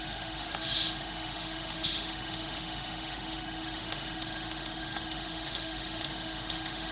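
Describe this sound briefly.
Diesel-electric freight locomotives running at low throttle while creeping forward, a steady engine rumble with a constant hum.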